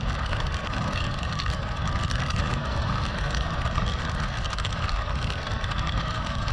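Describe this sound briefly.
Wind rush on the microphone of a motorcycle riding at speed on a wet highway, over the engine's steady drone and the hiss of tyres on the wet road.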